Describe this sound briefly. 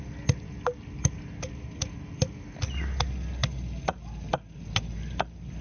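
A wooden pestle pounds garlic cloves in a black stone mortar.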